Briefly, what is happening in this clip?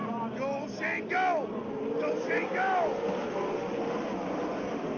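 Several sprint cars' V8 engines racing on a dirt oval. Their pitches rise and fall as the throttles open and close through the turns.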